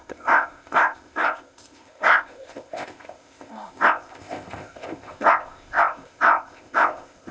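A dog barking repeatedly: short sharp barks about two a second, in runs with a brief pause in the middle.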